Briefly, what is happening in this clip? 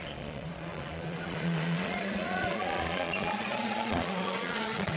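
Several turbocharged four-wheel-drive rallycross Supercars racing through a corner, their engines revving up and down with each gear change and lift.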